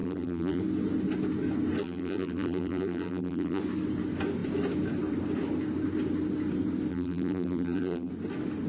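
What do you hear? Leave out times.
Doosan DX225LCA crawler excavator's diesel engine running steadily under load, with irregular clanks and scrapes of the steel bucket and tracks against rock.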